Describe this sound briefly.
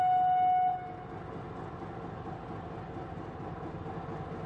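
Meter-gauge diesel locomotive approaching, its engine drone growing steadily louder.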